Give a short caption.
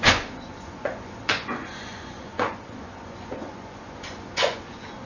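Kitchen clatter during dishwashing: a series of irregular sharp knocks and clunks as dishes and utensils are handled and set down on the counter.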